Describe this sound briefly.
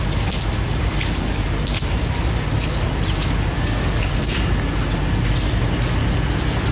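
Heavy snowfall pattering on leaves and surfaces: a steady hiss scattered with many light, irregular ticks of flakes and drops landing.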